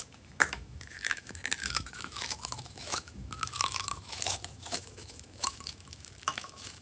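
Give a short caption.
Hands squeezing, stretching and folding glossy slime mixed with sequins and beads: a string of sticky clicks and crackles, thickest in a couple of spells.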